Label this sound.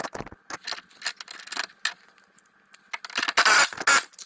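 hand tools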